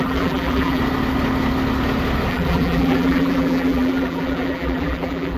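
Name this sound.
truck engine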